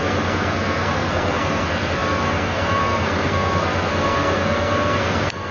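Caterpillar excavator's diesel engine running steadily close by, with a backup alarm beeping about one and a half times a second. The sound drops abruptly near the end, and the beeping goes on.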